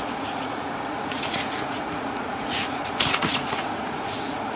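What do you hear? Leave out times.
Glossy magazine pages being turned and handled by hand: a few short, soft paper rustles.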